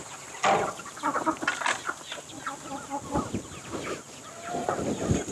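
Chickens clucking faintly, a handful of short calls scattered through.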